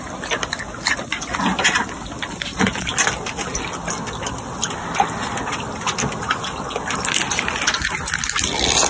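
Raccoons moving about in a small plastic pool: faint, scattered clicks and taps over near silence.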